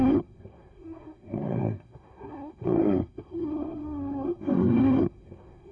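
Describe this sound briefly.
Animal calls from different animals, one after another.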